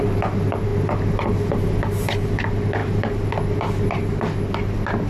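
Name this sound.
spoon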